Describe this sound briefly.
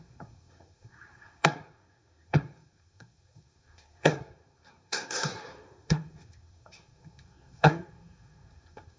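Cleaver chopping raw goose on a thick wooden chopping block: about fifteen sharp strikes at irregular intervals, some in quick succession.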